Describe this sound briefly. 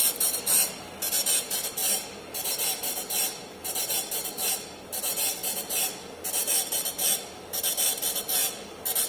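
Motor-driven polishing wheel on a tool-post attachment working the face of a steel dome valve as it turns on a horizontal boring machine, a hissing grind over the machine's running.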